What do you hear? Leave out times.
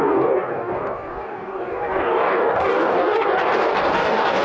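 F-16 fighter jet's engine noise as it flies overhead, a loud continuous roar that sweeps in pitch as the jet moves.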